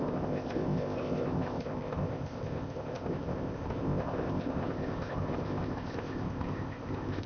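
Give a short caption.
Tractor engine running steadily while towing a loaded manure spreader across a field, with a constant engine hum.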